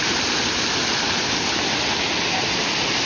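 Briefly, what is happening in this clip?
Floodwater rushing steadily: a loud, even roar of water with no break.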